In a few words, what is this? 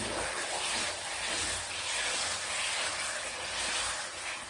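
frying food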